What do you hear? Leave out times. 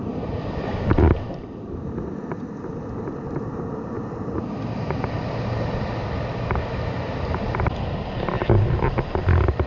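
Wind buffeting the microphone over surf breaking against the rocks, swelling and easing in long gusts.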